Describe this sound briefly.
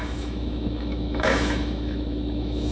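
Small plastic toys handled on a glass tabletop.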